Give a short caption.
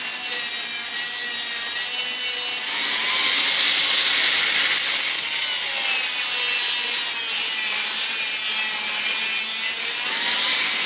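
Birds chirping, with a few sharp knocks as the hatchet head is handled. After an abrupt cut, an angle grinder with a thin cut-off disc cuts through steel: a loud, steady whine over a grinding hiss.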